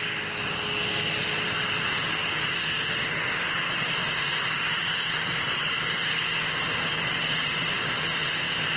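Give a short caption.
Jet airliner engines: first a deep rumbling roar from a distant airliner on the runway.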